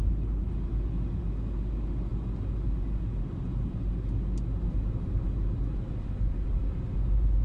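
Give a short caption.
Steady low rumble of a car driving along an open road, heard from inside the cabin.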